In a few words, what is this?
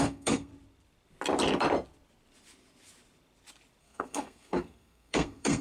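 hammer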